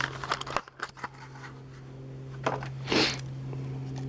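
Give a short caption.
Plastic blister and cardboard of a Hot Wheels card being torn and crinkled open.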